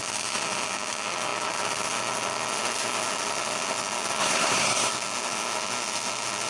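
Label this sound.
welder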